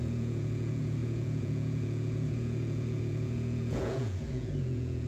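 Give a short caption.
2021 Yamaha MT-09 SP's inline-three engine, breathing through a freshly installed Akrapovic Racing Line carbon exhaust, fires up and idles.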